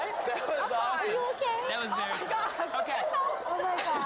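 Several voices talking over one another in excited chatter, high-pitched, with laughter.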